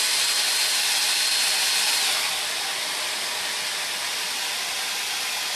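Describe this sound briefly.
Hand-held hair dryer running steadily with a high whine over the rush of air.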